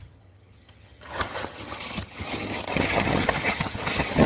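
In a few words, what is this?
plastic coat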